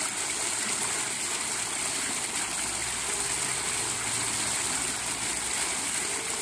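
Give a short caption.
Decorative wall fountain running: a steady rush of a thin sheet of water falling down the wall, with a row of small jets splashing into it.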